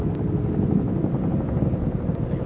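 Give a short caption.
Space Shuttle ascent, with the solid rocket boosters and three main engines burning: a steady, rough, uneven low rumble.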